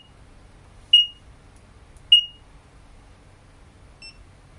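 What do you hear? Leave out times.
Barcode scanners giving short, high good-read beeps, one after another, as each reads a QR code.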